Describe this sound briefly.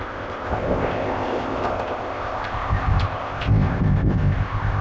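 Electric mountain bike climbing a steep, rutted dry dirt track: a steady low rumble of the tyres and suspension over the ground.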